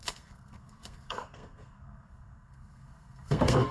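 A few light knocks and shuffling steps, then a loud clatter about three and a half seconds in as a long bar is set against the log stand.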